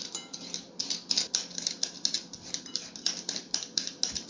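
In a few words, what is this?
vegetable peeler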